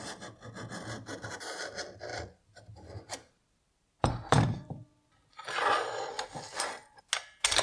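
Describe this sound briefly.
Steel knife blank being handled and clamped into an aluminium edge-grinding jig.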